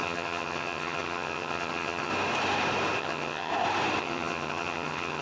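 ZSF30 concrete reclaimer running steadily: an even mechanical noise with a constant high-pitched whine over it, and a couple of faint clicks about halfway through.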